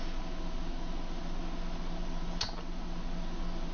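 Steady low hum with a few constant tones under it, and one sharp click about two and a half seconds in.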